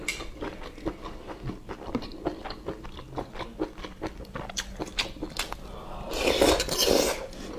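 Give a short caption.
Close-miked wet chewing and mouth smacking of scallops with glass noodles, with many small clicks of a fork against the scallop shells.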